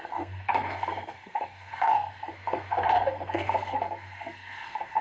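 A metal spoon scraping and knocking irregularly against a metal kadhai while stirring and mashing spiced potato filling as it fries.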